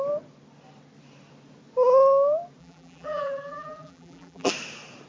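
Domestic cat giving three short meows, the first at the start, then two more about two and three and a half seconds in. A brief sharp noise comes near the end.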